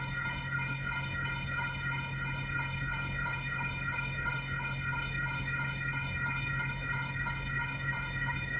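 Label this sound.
crossing bell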